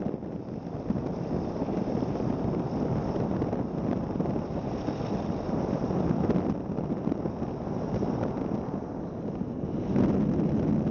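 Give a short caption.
Formula One tunnel-hull powerboat running at racing speed, heard from a deck-mounted camera: heavy wind buffeting on the microphone over the rush of water and spray off the hull.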